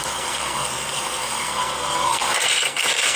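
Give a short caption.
Old heavy-duty industrial sewing machine, its motor humming steadily.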